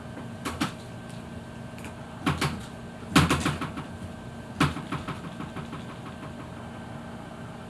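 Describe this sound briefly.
Clusters of light clicking and tapping as a cat's paw knocks a wand toy on a stick.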